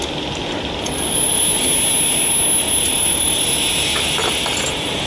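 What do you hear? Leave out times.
Steady mechanical hum and hiss.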